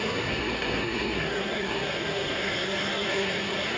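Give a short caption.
Powered parachute's engine and propeller running steadily in flight, one unchanging drone with no change in pitch.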